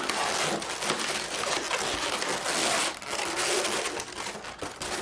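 Inflated latex modelling balloons rubbing and creaking under the hands as they are twisted and pressed together, a continuous scratchy run of squeaks and crackles.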